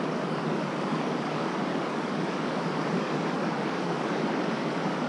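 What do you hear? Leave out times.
Mountain trout stream rushing steadily, an even hiss of flowing water.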